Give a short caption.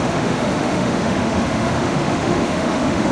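Large bed-type milling machine running, a steady, even rushing noise with no change in level.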